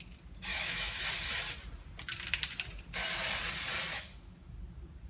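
Aerosol can of temporary hair-colour spray hissing in two bursts of about a second each, with a short clicking rattle between them.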